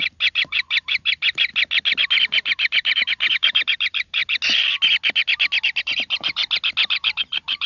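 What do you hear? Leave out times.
Kingfisher nestlings giving a fast, continuous rasping begging call, a rapid train of pulses.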